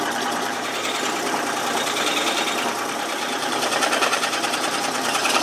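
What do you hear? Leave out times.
Scroll saw running and cutting an escutcheon shape out of a glue-saturated rosewood veneer lamination: the rapid reciprocating chatter of the blade over a steady motor hum.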